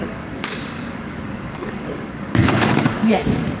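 A gymnast's feet striking a trampoline and a landing mat: a short burst of heavy thuds about two and a half seconds in, after a single sharp tap near the start.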